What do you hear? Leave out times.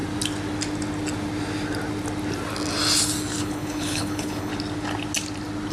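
Close-miked chewing and mouth sounds of macaroni and cheese being eaten, with scattered short clicks of a metal fork against the bowl, over a steady low hum.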